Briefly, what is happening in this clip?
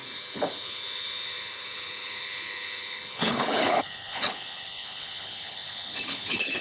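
Metal tools clinking and clanking as they are handled on the steel table of a boring machine, in clusters of sharp knocks.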